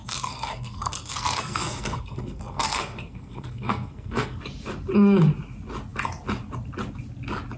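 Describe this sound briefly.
Close-up crunching bites and chewing of a crispy fried chicken pot pie egg roll.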